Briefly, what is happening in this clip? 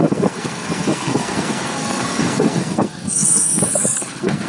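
Side-loading garbage truck's automated arm lifting and tipping a wheelie bin into the hopper.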